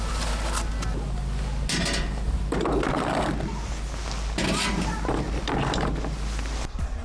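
Indistinct voices in a few short bursts over a low steady hum.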